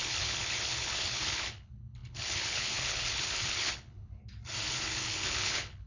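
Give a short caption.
Power ratchet running bolts down on an engine's rear main seal block in four short runs with brief pauses between, a steady hissing whir each time, as each bolt is snugged lightly to about 2 or 3 foot-pounds.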